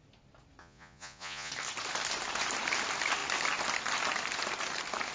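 Seated crowd of schoolboys applauding. A few scattered claps come first, then the clapping swells about a second in and starts to thin out near the end.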